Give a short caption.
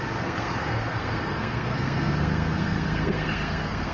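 Slow traffic passing close by: engines of cars and a small utility vehicle humming as they go through.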